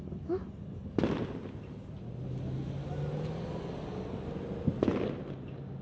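Fireworks going off: two sharp bangs, one a little over half a second in and one about four and a half seconds in, each with an echoing tail. Between them a low hum rises slightly in pitch.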